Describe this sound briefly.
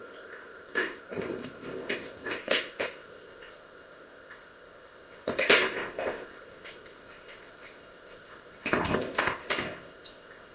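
Metal kitchenware clattering and clinking in several bursts as stainless pots, lids and utensils are handled.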